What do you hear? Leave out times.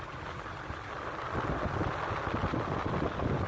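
Car driving over a rough road, heard from inside: a steady rumble and road hiss with scattered knocks and bumps.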